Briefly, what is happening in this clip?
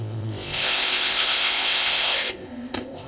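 Drill press motor running steadily with the bit grinding into a block, a grating hiss over the motor's hum.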